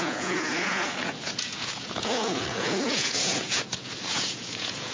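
Zipper of a soft fabric pistol case being pulled open around the case, in two main runs of rasping.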